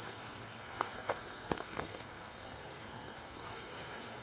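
A steady chorus of crickets: a continuous high-pitched trill that does not let up, with a few faint ticks over it.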